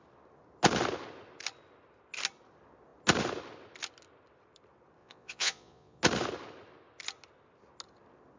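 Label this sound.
shotgun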